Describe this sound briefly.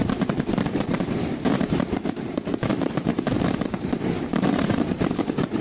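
Aerial fireworks going off in a rapid, continuous barrage of bursts and crackling, so dense that the reports run together.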